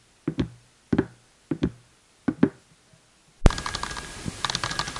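Walking footsteps, paired knocks about every half second. About 3.7 s in a loud hit cuts in, followed by a busy clatter of rapid clicks over a hiss with a faint steady tone.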